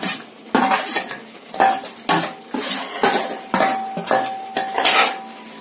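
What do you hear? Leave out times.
Steel bowl and steel plate clattering and scraping against the rim of a kadai as chopped capsicum, onion and paneer cubes are tipped into masala gravy. Repeated sharp clinks.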